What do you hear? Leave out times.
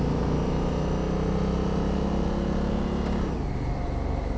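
Honda Africa Twin's parallel-twin engine running under load on a climb, heard from the rider's seat. Its note rises and falls with the throttle and steps in pitch at several gear changes.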